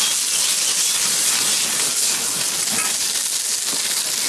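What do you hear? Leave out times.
Nettles frying in a hot pan over campfire embers.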